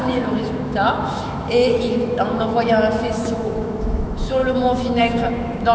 L'Observatoire, Nice, France - Observatoire talk (excerpt)
A short excerpt from a tour about the observatory, taken from inside the observatory. Unfortunately the sound of the roof opening did not record very well so is not included, but in this recording you can hear the echoes of the guide's voice.
28 April 2014